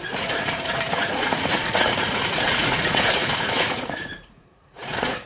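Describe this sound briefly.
Wooden tank track running around its wooden sprocket and road wheels, its wooden links clattering with a fast, even ticking.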